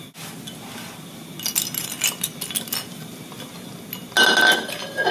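Glass tube clinking against a hard benchtop about four seconds in, a cluster of sharp knocks with a brief glassy ring, after a few faint light taps of handling.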